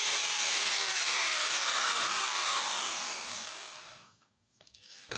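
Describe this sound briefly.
Electric hand drill boring an anchor hole into a masonry wall.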